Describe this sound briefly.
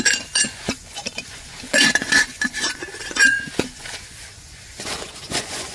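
Stainless steel canister and metal mug clinking and tapping as they are handled.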